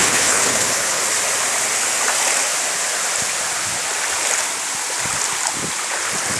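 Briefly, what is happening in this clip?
A motorbike riding through floodwater: its engine hums briefly under the rush of spray thrown up by the wheels, and the splashing fades as it moves away.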